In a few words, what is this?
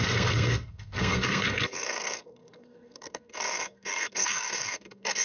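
drill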